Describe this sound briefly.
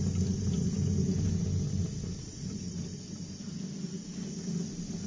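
Tap water running into a utility sink while a furnace's plastic condensate trap is rinsed out under it.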